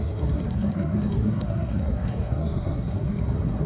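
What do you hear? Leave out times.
Steady low rumble of a large hall's room noise.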